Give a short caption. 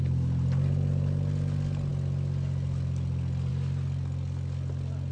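Jeep engine running steadily, a low drone, as the Jeep crawls slowly over snow-covered rocks.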